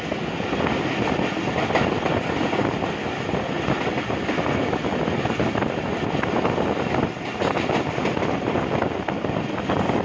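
Passenger train running at speed, heard from beside the coach: a steady rumble of wheels on the rails, with a few clacks over rail joints.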